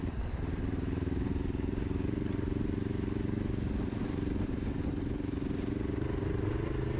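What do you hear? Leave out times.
Motorcycle engine running on a dirt trail at a fairly steady throttle, its note dipping briefly several times, as when the throttle is eased off.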